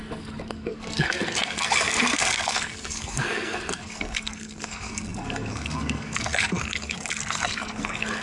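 Lake water sloshing and splashing around a hand and a largemouth bass held by the lip at the surface, as the fish is moved through the water to revive it before release. A steady low hum runs underneath.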